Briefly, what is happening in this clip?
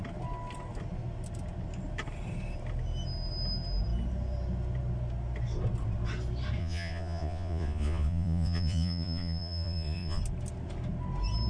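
A front loader's diesel engine running under load, heard from inside the cab, with knocks and rattles as the bucket works the dirt.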